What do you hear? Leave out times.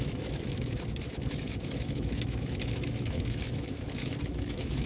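Car driving in a rainstorm: a steady low rumble of engine and road, with rain hitting the car.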